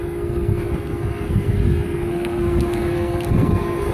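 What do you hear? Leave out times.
A steady mechanical hum, with irregular low rumbles of wind or handling on a phone's microphone, heard as an outdoor phone recording played back.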